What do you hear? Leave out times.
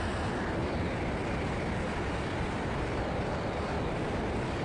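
Coupled E4 series Max double-decker and E3-2000 series Tsubasa Shinkansen train passing.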